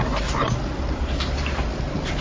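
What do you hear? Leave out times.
Scattered light metallic clinks and knocks from aluminium frame profiles and steel levelling feet being handled. There are about six.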